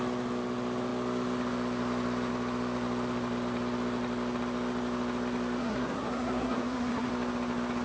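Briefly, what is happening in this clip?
Lawn Boy 4651 two-stroke lawn mower engine running steadily and fast with the throttle set to full, on its first run after months in winter storage.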